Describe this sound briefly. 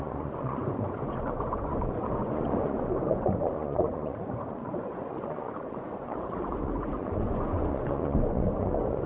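Underwater ambient sound on a coral reef: a steady, muffled wash of moving water that swells and eases slowly, with a faint crackle above it.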